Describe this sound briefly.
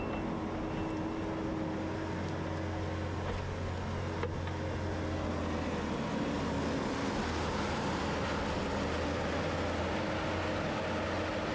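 Heavy construction machine's engine running, its pitch rising and falling as it works, with a backup alarm beeping in runs through roughly the first two-thirds.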